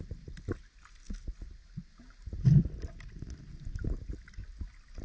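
Water sloshing and gurgling around a camera held just below the sea surface, heard as irregular low knocks and rumbles, with a louder burst nearly two and a half seconds in.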